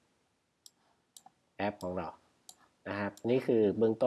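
A few sharp single clicks of a computer mouse, spaced irregularly, with a man's voice talking between and after them.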